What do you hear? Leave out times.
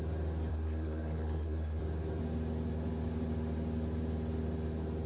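Cessna 172's piston engine and propeller running at takeoff power, a loud steady drone heard inside the cabin as the plane rolls, lifts off and climbs.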